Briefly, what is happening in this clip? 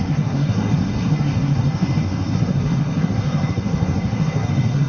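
Car engine idling steadily, a low even hum with a fast flutter.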